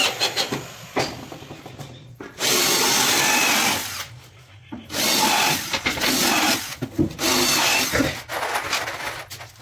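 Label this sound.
power drill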